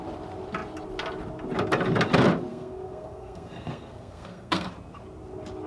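John Deere 410C turbo-diesel backhoe being started after a loose battery cable was re-crimped: the starter clicks on and the engine turns over, with metal clunks from the cab. The loudest part comes about one and a half seconds in.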